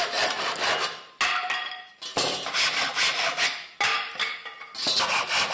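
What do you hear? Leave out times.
Handsaw with a straight Japanese-style pull-saw blade cutting wooden strips.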